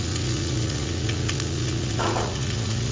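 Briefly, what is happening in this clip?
Sliced onions sizzling in hot olive oil in a pot while a wooden spoon stirs them, scraping and tapping against the pot now and then.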